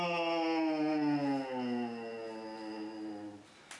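A man imitating a motorbike engine with a closed-mouth hum, one long drone whose pitch slowly falls as if the bike is slowing down, dying away near the end. A brief sharp click follows it.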